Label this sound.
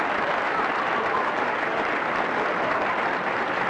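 applause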